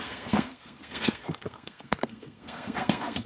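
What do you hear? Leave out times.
Handling noise from a handheld camera being turned around and moved: irregular knocks, clicks and rustling.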